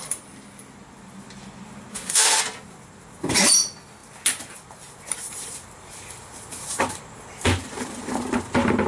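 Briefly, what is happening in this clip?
Pneumatic impact wrench spinning off the rear wheel's lug nuts.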